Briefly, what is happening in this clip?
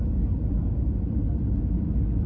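Steady low rumble of jet engines and rushing air heard inside an airliner cabin during the final approach to landing, with a faint steady hum on top.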